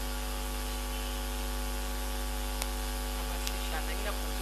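Steady electrical mains hum with hiss in the microphone's audio, and a few small clicks in the second half.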